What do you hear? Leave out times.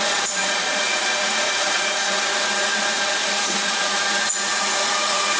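OTT Tornado edge banding machine running: a steady whine of its motors and spinning cutter units.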